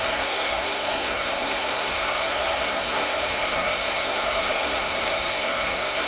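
Revair reverse-air hair dryer running steadily, its base unit pulling air through the hose and drawing a section of hair into the wand: an even rush of air with a steady whine.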